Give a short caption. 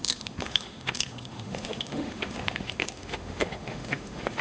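Close-miked eating of a cheeseburger and fries: biting and chewing with a dense run of small, sharp wet mouth clicks throughout.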